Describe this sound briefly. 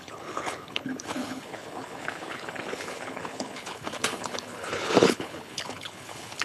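Eating sounds from a mushroom hot pot: metal spoons clicking against bowls, sips of broth and chewing, over the pot simmering on a portable gas burner.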